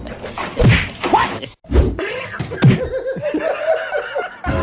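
A few dull thumps and knocks, about one, two and three seconds in, followed by a short wavering voice-like sound.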